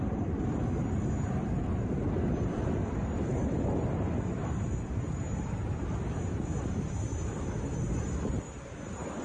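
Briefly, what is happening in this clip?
Jet engines of a low-flying Airbus A380 airliner passing by, a loud steady rush of engine noise.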